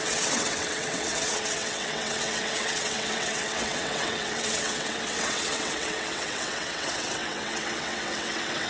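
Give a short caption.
Greenworks 1600 PSI electric pressure washer running with a steady motor hum while its foam cannon hisses out a spray of foam.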